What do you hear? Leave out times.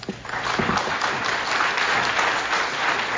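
Audience applauding.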